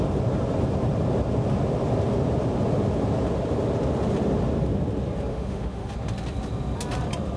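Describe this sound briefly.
Cabin noise of an Embraer 175 rolling out on the runway after landing. Steady rumble of the wheels and airflow under the thin whine of its GE CF34 turbofans, which falls slowly in pitch as the engines wind down.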